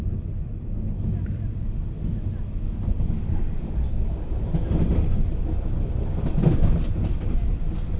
Luye Township, Taitung County - Taroko Express
Interior of the train, from Shanli Station to Ruiyuan Station, Binaural recordings, Zoom H4n+ Soundman OKM II
Luye Township, Taitung County, Taiwan, 18 January 2014